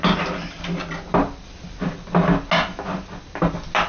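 Metal parts of a CNC router kit clinking and knocking against each other and against the frame as they are handled and fitted: about half a dozen short, sharp knocks.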